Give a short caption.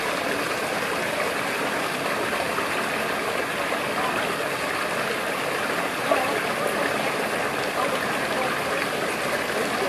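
Running water from a small stream over rocks: a steady, even rush.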